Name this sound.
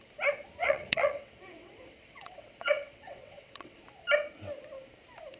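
dog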